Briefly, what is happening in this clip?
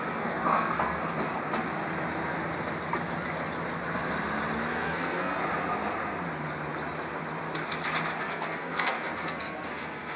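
Boeing-Vertol light rail vehicle running on street track, with a motor whine that glides up and down in pitch several times and steady wheel-on-rail noise.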